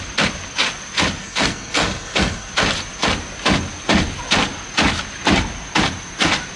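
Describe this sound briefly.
Repeated blows of a hand tool on wood.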